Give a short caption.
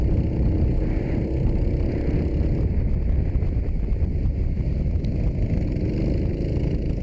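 Go-kart engine heard onboard, its pitch climbing steadily as the kart accelerates and dropping sharply several times as it slows for corners, over a loud low rumble.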